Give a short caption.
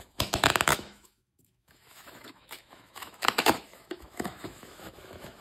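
Cardboard mailer envelope being torn open by hand: ripping of cardboard and paper tape in several bursts.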